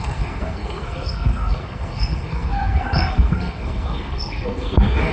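Birds calling in short high notes that repeat about every half second, with lower calls among them. One sharp knock about four and a half seconds in stands out as the loudest sound.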